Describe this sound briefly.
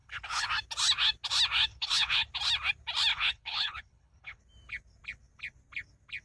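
Bush quail calling.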